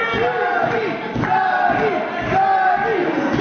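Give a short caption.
Small live-wrestling crowd shouting and yelling over one another, with several voices overlapping throughout.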